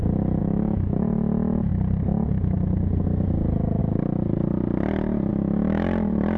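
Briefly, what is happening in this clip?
Off-road motorcycle engine running under load while riding through soft sand, its revs rising and falling with the throttle.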